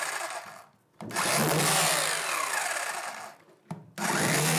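VI-Power Gold 800 W rotary hammer drill running with a pointed chisel bit, breaking up a red clay brick. It runs in three bursts, cutting out briefly about a second in and again near four seconds, then starting up again each time.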